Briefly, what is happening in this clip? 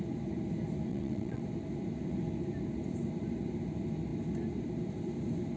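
Steady engine and cabin noise inside a Boeing 737 jet airliner as it taxis, its engines at low taxi power giving an even hum with a few steady tones.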